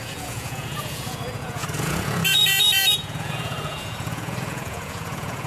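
A motorcycle engine running close by with a steady low putter, picking up a little about two seconds in. A horn gives a quick string of short beeps for under a second around the middle.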